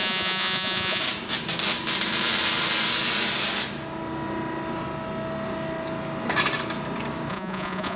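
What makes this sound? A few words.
power tool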